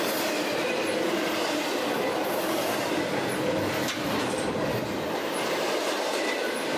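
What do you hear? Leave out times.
Double-stack intermodal container train's well cars rolling past at close range: a steady rumble of steel wheels on rail, with a dense run of clacks as the wheels pass over rail joints.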